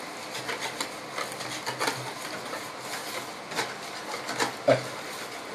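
Wire whisk stirring a thin yeast batter in a plastic bowl: irregular soft clicks of the wires against the bowl wall with wet swishing between them.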